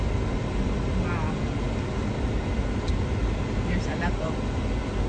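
Steady low rumble of road and engine noise heard inside a car's cabin.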